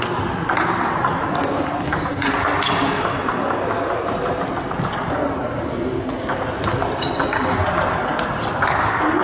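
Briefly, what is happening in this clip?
Table tennis ball clicking sharply off rackets and the table during rallies, hits coming in quick runs with short gaps between points.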